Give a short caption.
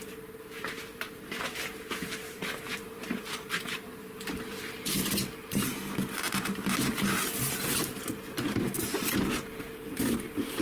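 Cardboard packaging being handled.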